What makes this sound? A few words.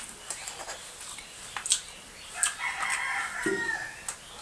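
rooster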